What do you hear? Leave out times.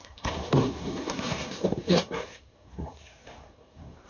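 Cardboard box flaps being pulled open and folded back: irregular bursts of cardboard scraping and rustling.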